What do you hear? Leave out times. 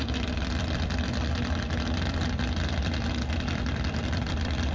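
Racing boat engines running at high power.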